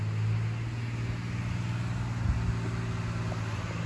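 A steady low mechanical hum from the dry deluge vapor-test rig's air and vapor supply, with a hiss of vapor blowing out of the sprinkler heads.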